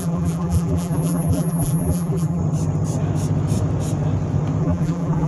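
A steady low hum with an even rushing noise over it that holds at one level throughout.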